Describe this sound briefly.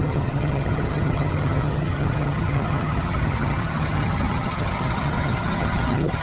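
1995 International 4700 truck's diesel engine idling steadily. A few brief knocks come over it.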